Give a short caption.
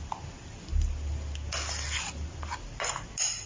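Metal spoon stirring a thin flour-and-water batter in a ceramic plate, scraping and clinking lightly against the plate.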